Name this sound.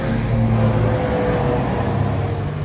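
vehicle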